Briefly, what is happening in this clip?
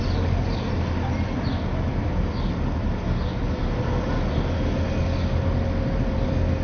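Steady low engine and road rumble heard from inside a car driving slowly along a street.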